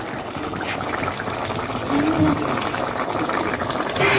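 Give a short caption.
Thick chicken curry gravy bubbling at a simmer in an iron kadai: a steady, dense crackle of popping bubbles.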